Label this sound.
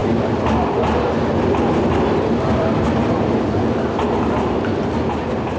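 subway train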